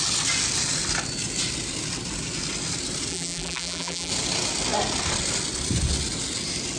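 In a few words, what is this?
toy car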